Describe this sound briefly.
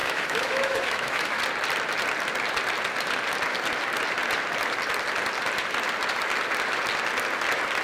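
Audience applauding, loud and steady throughout.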